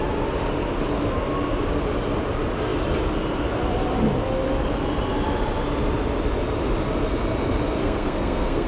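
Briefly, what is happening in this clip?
New York City subway car running, heard from inside: a steady rumble of wheels on track and running gear.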